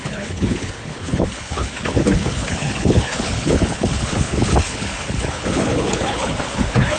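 Wind buffeting the microphone over the rush and slap of water against a boat's hull on choppy water, an uneven low rumble broken by short splashes.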